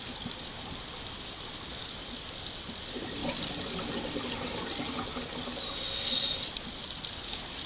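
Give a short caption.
Scuba diver breathing through a regulator underwater.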